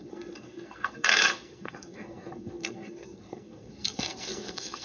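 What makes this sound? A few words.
fork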